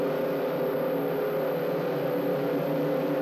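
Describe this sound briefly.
Many motorcycle engines running together in a steady drone, with almost no deep bass, as on an old film soundtrack.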